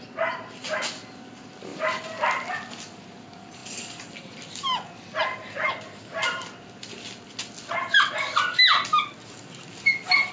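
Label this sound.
puppy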